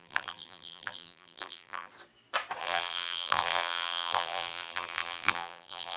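Plastic toy double-decker bus: a few clicks as it is handled, then about two and a half seconds in its wheels and gears start a loud, steady whirr as it runs across the floor. It knocks into another toy car near the end and the whirr goes on.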